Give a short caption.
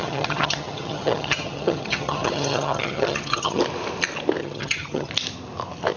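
Close-miked eating sounds of a person eating rice and chicken curry by hand: chewing and wet mouth smacks, mixed with fingers squishing rice on the plate, many small irregular clicks throughout.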